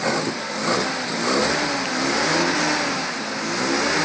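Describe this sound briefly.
Mazda 13B two-rotor rotary engine, breathing through a Weber IDA carburettor, just caught on its first start.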